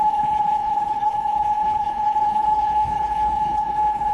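Yaesu FT-891 transceiver's CW sidetone: one steady beep held while the transmitter is keyed down, sending a continuous carrier at 100 watts into a dummy load.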